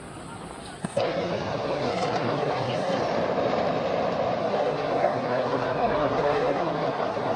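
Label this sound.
fireworks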